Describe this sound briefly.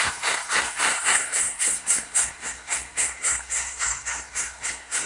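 Jeweller's torch flame blowing into a crucible to melt silver.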